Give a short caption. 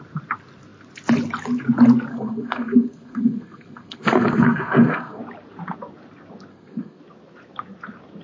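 Paddleboard paddle working through calm lake water: small splashes, drips and gurgles.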